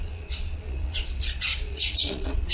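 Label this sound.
bird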